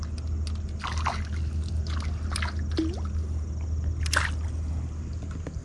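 A small bass splashing at the water's surface as it is reeled in on a spinning rod: a few short splashes, the loudest about four seconds in. A steady low rumble runs underneath.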